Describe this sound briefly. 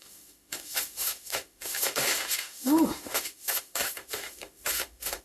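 Tarot cards being handled and laid down on a cloth.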